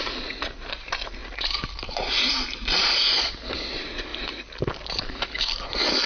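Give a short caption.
Close-miked eating of braised pork belly and rice: wet chewing and mouth noises in several bursts, with small clicks of a metal spoon and chopsticks against the tray.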